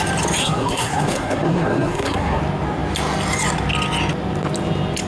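Freezer frost being scraped: faint, crisp scratching and crunching, with one sharp click near the end.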